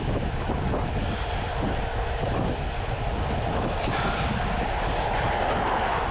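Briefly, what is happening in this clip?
Wind rushing over the microphone of a Brompton folding bike speeding downhill: a loud, steady rush.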